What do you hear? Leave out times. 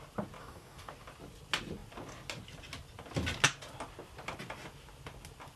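A wood stove being tended at its open firebox: irregular knocks, clicks and clatter of wood and metal.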